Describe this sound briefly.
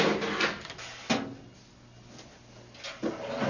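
Gloved hands setting pieces of cookie dough on a parchment-lined metal tray, with small taps and paper rustles.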